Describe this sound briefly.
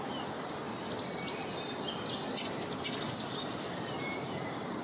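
A chorus of several small songbirds chirping and trilling, many quick high calls overlapping over a steady background hiss.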